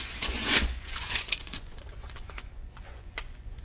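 Laptop being handled on a workbench: irregular clicks, taps and rustles as its lid is tilted back and the machine is turned about, with a louder rustle just under a second in and a sharp click late on.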